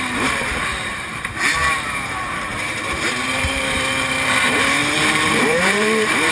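Several enduro dirt bike engines running together, with their throttles blipped over and over so the pitch sweeps up and falls back, overlapping, most often near the end.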